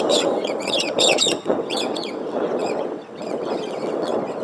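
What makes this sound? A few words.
bird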